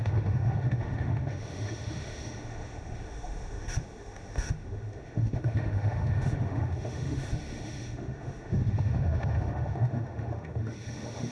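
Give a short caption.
Scuba diver breathing through a regulator underwater.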